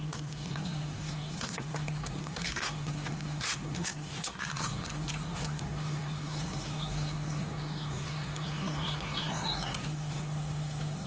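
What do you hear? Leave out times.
Hand sanding paint off the steel head of a Cold Steel Trail Hawk tomahawk with folded P120 sandpaper. Scattered clicks and rustles come first.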